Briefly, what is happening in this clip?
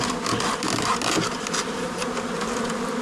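A mass of honeybees buzzing steadily, with bursts of scraping and clicking as a knife cuts and pries open the wooden bee package, in three spells of rapid scrapes.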